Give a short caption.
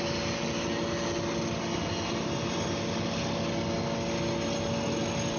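A heavy truck's diesel engine running steadily at a constant speed, driving the hydraulics of its truck-mounted knuckle-boom crane while the crane works.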